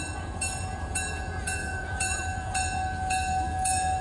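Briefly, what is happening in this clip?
Southern Railway No. 2601 diesel locomotive running past with a passenger train.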